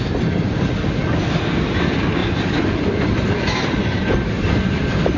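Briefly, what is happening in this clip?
Freight cars (boxcars and tank cars) rolling past: a steady rumble of steel wheels on rail with clicks over the rail joints, and brief high wheel squeals now and then.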